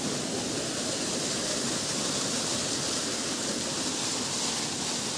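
Mountain waterfall crashing down onto a stone footpath and rushing across it: a loud, steady rush of water.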